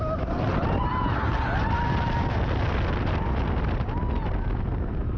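Wind rumbling on a body-worn action-camera microphone, with faint voices of people in the background.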